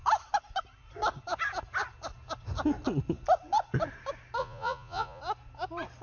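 Dog yipping in a rapid run of short, high barks, about four a second, with a few lower calls in the middle.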